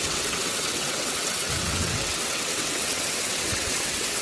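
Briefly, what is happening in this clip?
Hot-spring water pouring off a rock ledge into a pool, a steady splashing rush.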